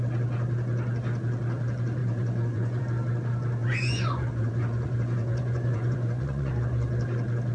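A cat meows once, a short high call about three and a half seconds in, over a steady low hum.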